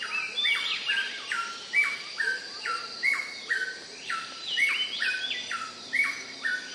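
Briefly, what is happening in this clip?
Rainforest ambience: a bird sings close by in runs of quick, falling whistled notes, with other birds replying in the distance, over a steady high insect drone.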